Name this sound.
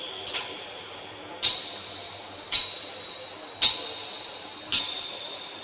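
water drip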